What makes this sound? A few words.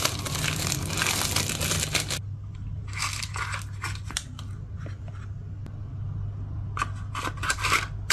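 plastic wrap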